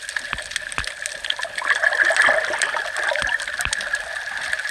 Bundeena, NSW, Australia - (Spring) Inside Bundeena Bay At Night
A similar yet quite different soundscape to the one I had recorded earlier in the day. This one was recorded at high tide with very few people around, the one had midday was recorded at low tide with Bundeena very busy, especially since it is the school holidays at the moment.
Bundeena NSW, Australia, 24 September 2014, ~19:00